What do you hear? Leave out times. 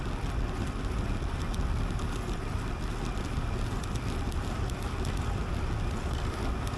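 Wind buffeting the microphone while riding a bicycle: a steady low rumble with faint scattered ticks.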